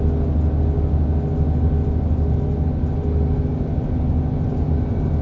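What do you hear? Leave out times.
Bus engine and drivetrain running steadily as the bus travels along the road, heard from inside the passenger saloon.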